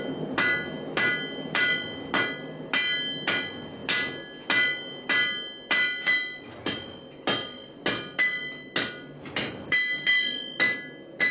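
Blacksmith's hand hammer striking red-hot iron on an anvil, a steady run of ringing blows a little under two a second, which stops shortly before the end.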